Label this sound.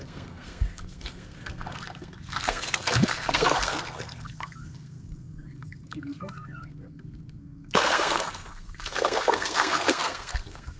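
fish splashing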